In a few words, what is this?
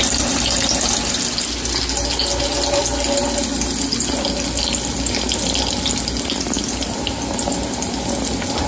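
frying oil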